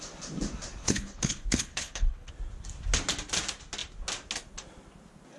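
Airsoft gunfire in an exchange: an irregular run of sharp clicks and cracks, some in quick clusters, thinning out near the end.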